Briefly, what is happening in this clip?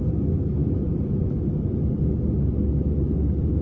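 Steady low rumble of an Airbus A320 in flight, engine and airflow noise as heard inside the passenger cabin.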